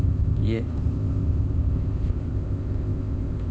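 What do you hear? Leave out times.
Steady low rumble of a shuttle bus driving, heard from inside its cabin.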